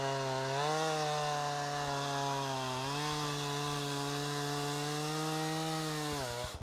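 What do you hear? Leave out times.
Stihl two-stroke chainsaw cutting through a thick dead tree limb at full throttle. Its pitch dips and recovers repeatedly as the bar bogs in the wood.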